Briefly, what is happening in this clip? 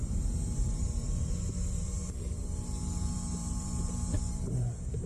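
Steady mechanical hum over a low rumble and a constant high hiss.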